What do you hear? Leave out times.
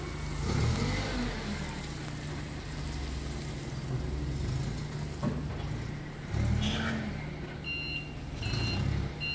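Forklift engine running and working.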